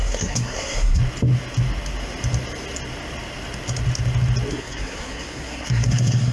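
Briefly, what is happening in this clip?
Typing on a laptop keyboard: irregular key clicks as a line of code and a row of asterisks is keyed in.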